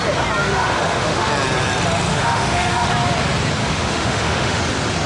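Motor scooter traffic passing on a street, a steady low engine rumble, with people's voices talking faintly over it.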